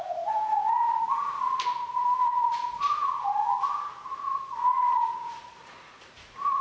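A person whistling a slow unaccompanied tune, the notes sliding from one to the next, with a short pause near the end.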